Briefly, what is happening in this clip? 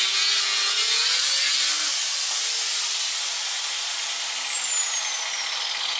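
Angle grinder running and grinding steel, grinding down the tip of a broken drill bit left stuck in the workpiece.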